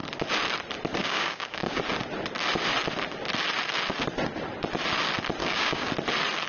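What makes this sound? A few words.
fireworks cake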